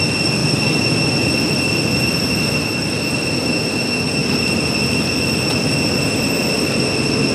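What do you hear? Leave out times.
A steady high-pitched drone of one unchanging pitch with overtones, over a low, even rumble of background noise.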